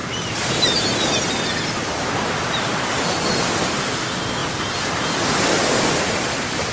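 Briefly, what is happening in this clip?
Ocean surf.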